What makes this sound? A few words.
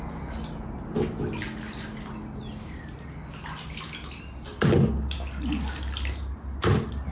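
food preparation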